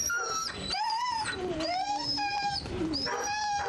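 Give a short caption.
A kenneled dog whining and howling in about six drawn-out, wavering, high-pitched calls that rise and fall. It is vocalising for attention, excited at the sight of people.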